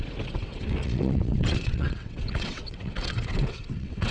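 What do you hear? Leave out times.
Downhill mountain bike riding fast down a dirt trail: tyres rolling over the ground under a steady rush of noise, with short knocks and clatters as the bike hits bumps.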